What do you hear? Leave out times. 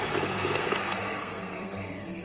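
Electric hand mixer whirring as it beats eggs and sugar into a foam for sponge cake batter.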